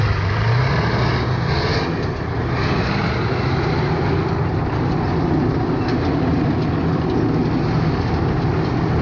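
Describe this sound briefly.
M-84 main battle tank's V12 diesel engine running under load as the tank drives over gravel, with its tracks crunching across the stones.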